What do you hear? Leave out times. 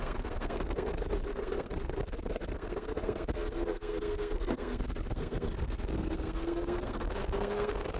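Car engine running at highway speed with heavy road rumble, heard from inside a moving car's cabin.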